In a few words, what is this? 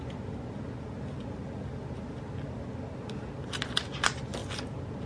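paper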